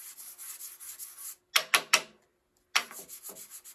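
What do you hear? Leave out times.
Hand sanding with coarse sandpaper on a wooden block, rubbed back and forth over the built-up finish of a grand piano's wooden case rim to flatten out low spots before polishing. The steady scratching comes with several bursts of quick, sharper strokes.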